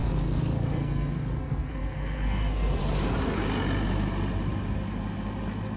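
Road traffic passing, with a pickup truck driving close by about two and a half to three and a half seconds in: its engine and tyre noise swell and fade over a steady low rumble.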